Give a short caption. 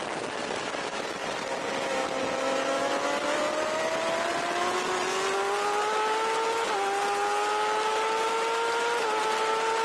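1000 cc racing superbike engine heard from onboard under heavy wind noise. It runs low through a corner.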